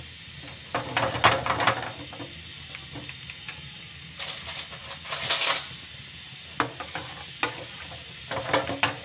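Chopped garlic frying in hot oil in a steel pan for a tempering (baghar), a steady sizzle. A metal spoon stirs it, scraping and clinking against the pan in several short bouts.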